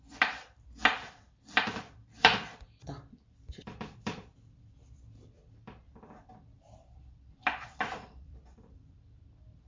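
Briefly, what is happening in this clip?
Kitchen knife slicing through watermelon and knocking on a wooden cutting board.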